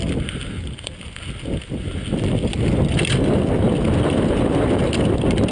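Mountain bike ride noise from a rider-mounted GoPro: wind buffeting the microphone and tyres rumbling over a dirt trail at speed, with a few sharp clicks and rattles from the bike.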